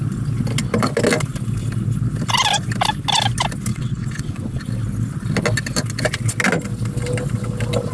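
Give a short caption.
Stainless steel kitchen sink and its metal mounting clips being handled on a stone benchtop: scattered light metallic clinks and rattles.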